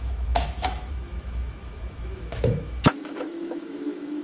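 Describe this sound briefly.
The hard plastic parts of a handheld portable espresso maker are unscrewed, fitted together and set down on a bench: a string of separate clicks and knocks.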